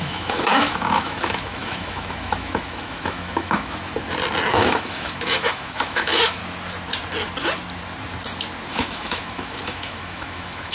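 A cardboard toy box being handled and opened by hand: scattered small clicks, taps and rustles as the box is turned and fingers pick at the clear tape sealing its flap, with two louder knocks about a second and a half and four and a half seconds in.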